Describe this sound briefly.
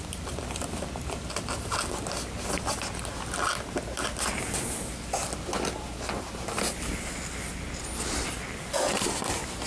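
Handling noise from an E-Flite PT-17 foam model biplane: rustling, scraping and scattered small clicks as its lower wing and wires are worked into place and the model is lifted and turned over.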